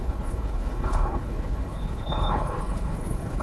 beijing, centre, traffic light sounds
beijing cityscape - traffic lights in the evening
soundmap international
project: social ambiences/ listen to the people - in & outdoor nearfield recordings